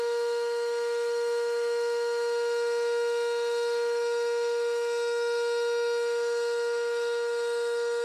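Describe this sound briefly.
Sentry 10V electromechanical outdoor warning siren sounding a steady alert tone, loud and holding one pitch without rising or falling.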